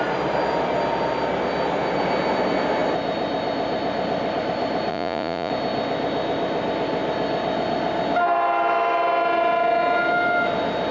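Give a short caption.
A commuter train running past on the rails: a long, steady rumble of wheels and locomotive.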